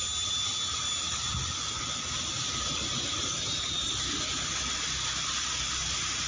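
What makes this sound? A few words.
background noise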